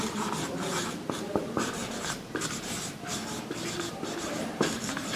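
Marker pen writing on a whiteboard: faint, quick scratching strokes as a couple of words are written out, with a brief louder sound near the end.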